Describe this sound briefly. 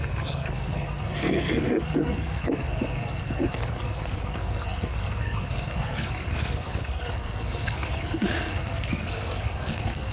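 Insects chirping steadily in a high, pulsing trill. Scattered clicks and rustles come from the handling of a bamboo fish trap and a nylon mesh net.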